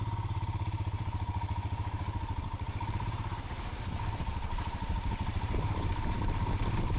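Royal Enfield motorcycle engine running under load as the bike rides into a rocky river crossing. It runs evenly at first, then from about halfway it grows louder and more uneven as the throttle is worked over the slippery rocks.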